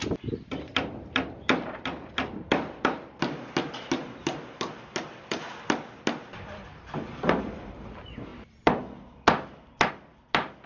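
Hammer striking nails into wooden wall boards: a quick run of blows, about three a second, then a pause and a few slower, louder single blows near the end.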